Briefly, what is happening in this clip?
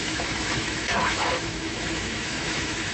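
Bok choy sizzling in a frying pan while it is stirred and tossed, with a handful of sharp clacks of the utensil against the pan.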